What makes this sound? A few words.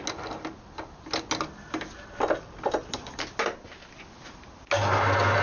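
lathe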